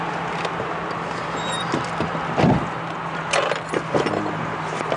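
Inside a stopped car: a steady low hum, with one loud thump about two and a half seconds in and a few light clicks and rattles after it.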